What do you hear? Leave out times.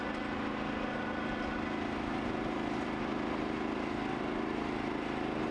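Gravely Pro-QXT walk-behind tractor's small gas engine running steadily while its front attachment works the turf.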